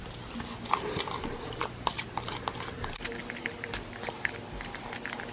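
Thick body-wash soap being stirred with a mixing tool in a plastic bowl as it thickens into no-glue slime: faint, irregular small clicks and squishes, several a second.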